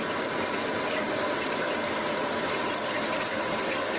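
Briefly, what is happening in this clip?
Steady rushing noise of a gas burner firing under a large kadai of frying oil.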